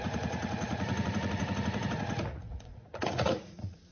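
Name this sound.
sewing machine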